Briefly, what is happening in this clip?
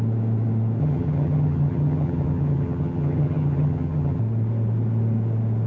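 Cabin noise inside a Pilatus PC-12 in flight: its single PT6A turboprop engine and propeller running steadily, a loud, even low hum over a rushing spread of engine and air noise.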